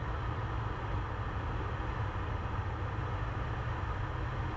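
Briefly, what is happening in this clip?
Air Tractor 502XP's turboprop engine and propeller droning steadily in flight, heard from inside the cockpit.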